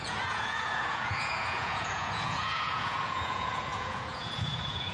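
Indoor gym court sounds during a game: sneakers squeaking on the floor and low thuds of the ball and feet, with voices in the background. A sharp hit stands out about four and a half seconds in.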